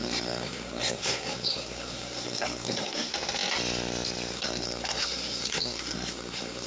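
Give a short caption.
Sewer inspection camera's push cable being pulled back through the drain pipe: scattered clicks and scrapes over a steady electrical hum from the camera rig, with a few short high chirps.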